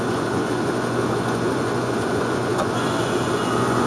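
Goodman GSC13024 air-conditioning condensing unit running, newly installed and charged with R-22: the compressor and condenser fan make a steady hum, with one sharp click near the middle.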